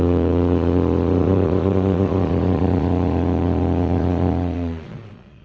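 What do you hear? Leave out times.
Ford Raptor pickup engine held at high revs while the wheels spin in mud.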